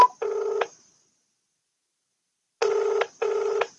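Telephone ringback tone on an outgoing call: a double ring, two short buzzes close together, repeating about every three seconds, heard twice. A short three-note rising beep sounds over the first ring.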